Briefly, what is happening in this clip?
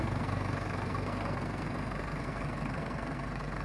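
Landini Globalfarm 100 tractor's diesel engine idling steadily just after being started.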